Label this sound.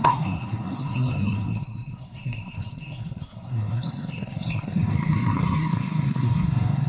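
level-crossing alarm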